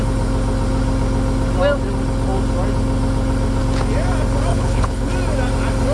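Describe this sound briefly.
A vehicle engine running steadily.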